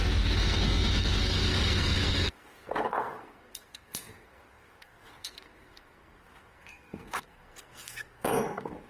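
Belt grinder running with a steel knife blade, held in a file guide, being ground against the belt; it cuts off abruptly about two and a half seconds in. Then a few knocks and metallic clinks as the blade and tools are handled on the workbench.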